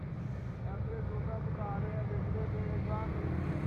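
Steady low rumble of roadside traffic, with indistinct voices of people nearby.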